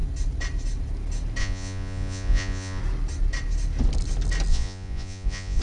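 Car cabin sound from a moving car: steady low engine and road rumble, with a light sharp tick repeating about once a second.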